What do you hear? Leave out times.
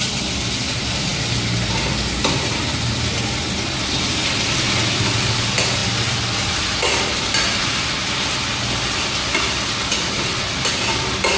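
Boiled rice sizzling steadily as it goes into hot oil in a nonstick kadai.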